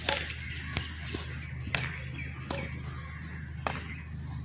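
Badminton rackets striking a shuttlecock in a rally: a handful of sharp, faint taps about a second apart, the loudest about two seconds in.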